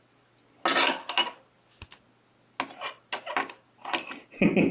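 Hard plastic trading-card cases clicking and clacking as they are handled and set into a desk stand, in a few short bursts. A brief, louder voice sound in the last second.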